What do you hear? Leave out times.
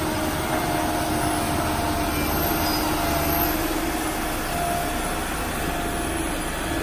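Diesel engine of a small Komatsu crawler dozer running as it pushes soil.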